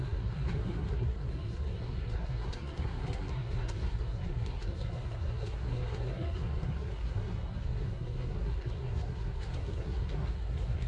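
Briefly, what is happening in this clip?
Wind buffeting a bicycle-mounted camera's microphone while riding: a loud, steady low rumble.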